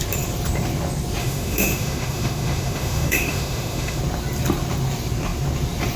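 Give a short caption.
Metal fork clinking and scraping on a plate as forkfuls of salad are picked up, with crunchy chewing of lettuce in between. The clinks come irregularly.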